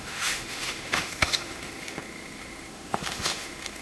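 Pages of an old paper booklet being turned and handled, with a few short, soft paper rustles and light taps.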